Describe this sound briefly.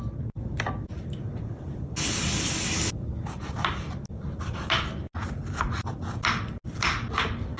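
Kitchen food-prep sounds: scattered knocks and clicks of containers and a knife on a wooden cutting board as strawberries are sliced.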